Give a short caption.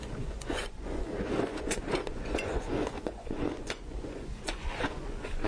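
Biting and chewing a slab of frozen shaved ice: a dense, irregular run of sharp crunches and crackles as the ice breaks between the teeth.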